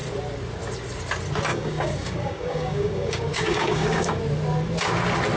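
Sony MHC-ZX30AV five-disc CD changer mechanism working after a front-panel button press: a faint motor hum with a string of clicks and clunks from the tray drive, busier toward the end. It is running on makeshift elastic-band belts in place of the bad original belts, and the tray now ejects.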